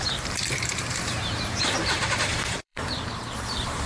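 Outdoor street ambience: a steady rumble of passing traffic with a few faint clicks. The sound cuts out completely for a moment just before the three-second mark.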